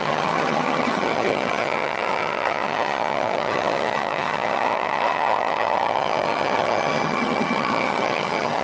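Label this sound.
freight train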